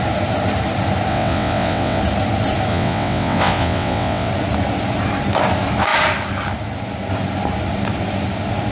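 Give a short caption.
Kitchen knife slicing bitter melon on a cutting board.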